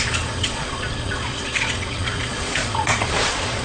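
Egg frying in hot oil in a nonstick pan: scattered sharp pops and crackles of spitting oil over a faint steady hiss.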